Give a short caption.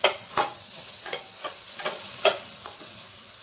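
Vegetables sautéing in hot oil in a stainless steel pot, sizzling steadily, while a metal spatula stirs them, with irregular sharp scrapes and clinks of the spatula against the pot, some ringing briefly.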